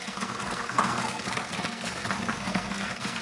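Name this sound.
blender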